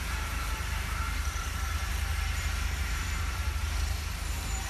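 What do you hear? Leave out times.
Tabby cat purring steadily while its head is stroked.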